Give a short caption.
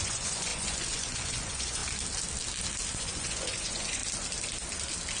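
Heavy rain falling steadily onto a flooded tiled yard, splashing into the standing water.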